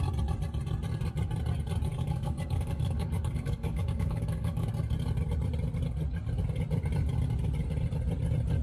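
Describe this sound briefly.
Mercury outboard motor on a small race boat running at low speed, churning the water as the boat moves along the canal.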